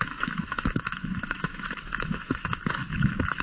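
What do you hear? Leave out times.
Muffled underwater noise picked up by a submerged camera.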